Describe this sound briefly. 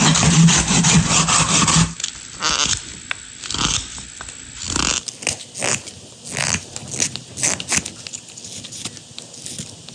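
Carving knife shaving and paring a fresh tree branch.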